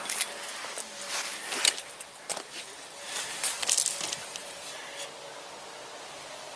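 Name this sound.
handling noise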